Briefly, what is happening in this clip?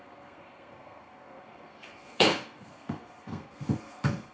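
A few light knocks and taps from things handled on a tabletop, a hot glue gun among them set down on the mat, after a near-quiet start.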